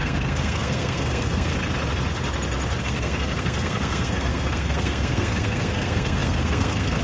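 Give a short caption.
Heavy truck engine idling steadily.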